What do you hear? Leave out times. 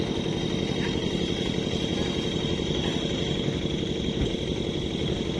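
A steady engine hum with a thin high whine runs without change.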